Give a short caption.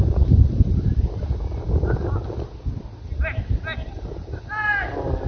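Footballers' shouts carrying across an open pitch: a few short calls.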